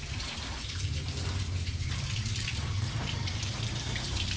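Tap water running and splashing into a concrete sink as a knife is rinsed under it, with a steady low rumble underneath.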